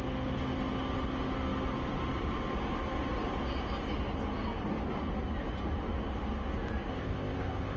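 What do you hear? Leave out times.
Running noise inside a JR East E217 series electric train's motor car: a steady, loud rumble of wheels on the rails, with faint humming tones that come and go.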